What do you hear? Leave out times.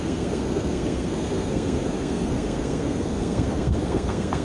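Steady rushing outdoor noise with no clear pitch, like wind or running water.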